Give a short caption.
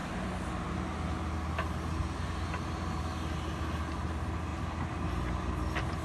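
JCB 3DX Super backhoe loader's diesel engine running steadily as the backhoe digs a trench.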